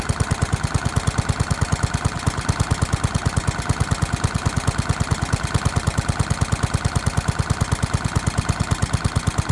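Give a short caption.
Repainted Briggs & Stratton Model 23-B single-cylinder engine running with a steady, rapid firing beat.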